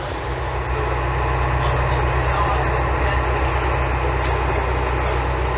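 Motor boat's engine running steadily, a low hum, with water rushing and splashing alongside and wind on top.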